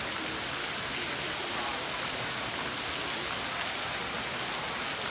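Jets of water falling from a ceiling-mounted fountain into a round pool, splashing steadily and evenly.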